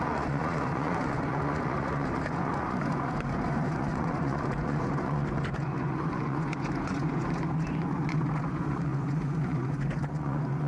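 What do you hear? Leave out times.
Steady rush of wind on the microphone and road noise from a camera riding along on a racing bicycle among other riders, with scattered light clicks and rattles.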